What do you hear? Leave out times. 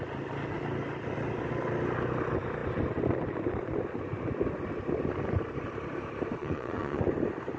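Motorcycle running at road speed on a ride, with wind buffeting the microphone.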